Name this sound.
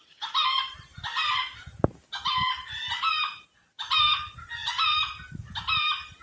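chicken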